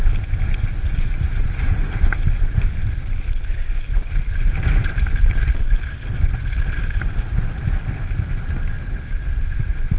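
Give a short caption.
Mountain bike riding downhill, with wind buffeting the microphone over the tyres rumbling and the frame rattling on gravel. Sharp knocks come as the bike jolts over bumps.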